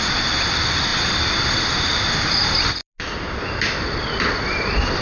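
A steady, high-pitched chorus of insects over a soft hiss. After a brief cut near the middle come two sharp clicks a little over half a second apart, with a few short rising chirps.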